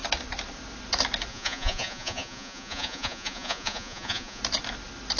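Typing on a computer keyboard: quick, uneven key clicks with brief pauses, over a faint steady low hum.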